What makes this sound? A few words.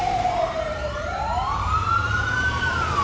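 siren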